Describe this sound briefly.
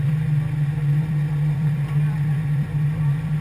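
A steady low hum that does not change in pitch or level, like an engine or generator running at a constant speed.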